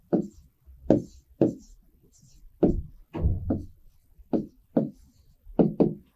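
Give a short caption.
Stylus pen tapping and knocking against an interactive display screen while digits are written on it: about a dozen short, sharp knocks at an uneven pace.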